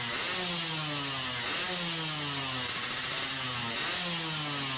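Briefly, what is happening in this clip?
Yamaha RX-King's two-stroke single-cylinder engine being revved on the stand.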